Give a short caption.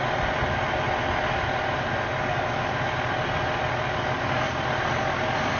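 2004 American LaFrance Eagle fire engine's diesel engine running steadily.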